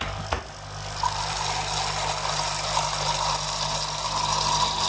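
Capsule coffee machine's electric pump buzzing steadily as it pushes hot water through the freshly unblocked capsule needle, with a hiss of water running and spilling. It starts just after a click at the very beginning.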